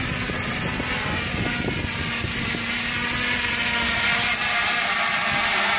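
Reptile Aphid X450 quadcopter's four electric motors and propellers running steadily while it hovers close by: a steady buzzing whine over an uneven low rumble.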